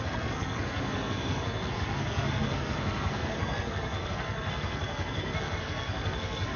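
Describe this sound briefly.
Diesel truck engine idling steadily with a fast, even beat.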